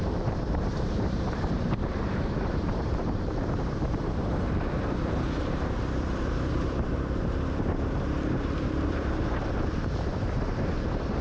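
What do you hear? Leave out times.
Wind buffeting the microphone of a camera on a moving motorcycle: a loud, steady rush that covers most of the engine and road noise.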